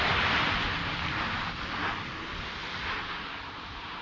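Volkswagen ID.Buzz electric van on winter tyres driving at speed: steady tyre and wind noise with no engine note, slowly fading.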